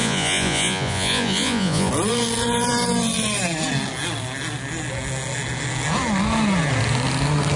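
Zenoah two-stroke gas engines of radio-controlled racing catamarans running on the water, their pitch rising and falling repeatedly as the boats throttle up and back off. The sound dips a little around the middle, then holds a steadier high pitch near the end.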